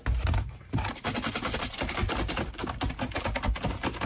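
A thin plastic storage box knocks a few times as it is handled. Then a sharp deburring blade scrapes quickly around the edges of holes cut in its wall, shaving off the rough plastic in a fast run of scratchy clicks.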